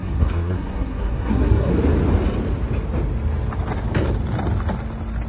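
Heavy earthmoving machinery at work: a diesel bulldozer or dump truck engine running with a low rumble while stone scrapes and clatters. The grinding swells about one and a half seconds in, and a few sharp knocks come later.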